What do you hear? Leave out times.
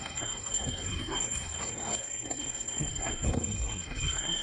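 Mountain bike riding fast down a dry dirt trail: wind rumble on the mic, tyres on loose dirt, and the bike's frame and components clattering and knocking over bumps.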